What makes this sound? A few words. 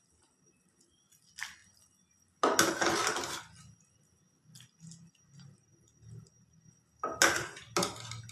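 ladle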